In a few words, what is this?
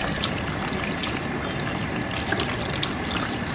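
water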